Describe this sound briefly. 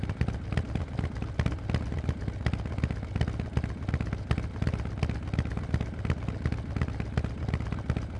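Harley-Davidson Forty-Eight's air-cooled 1200 cc V-twin running through Vance & Hines exhausts, a steady rapid run of exhaust pulses with no rise or fall in revs.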